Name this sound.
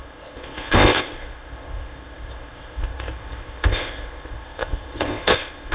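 door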